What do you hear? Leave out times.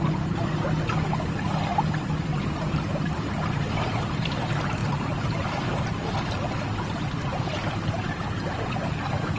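Fast water flowing down a narrow stone-lined irrigation canal, a steady churning rush.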